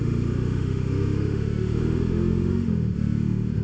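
Honda CB motorcycle engine running while riding. The engine note holds steady, drops about three seconds in as the throttle eases, then picks up again.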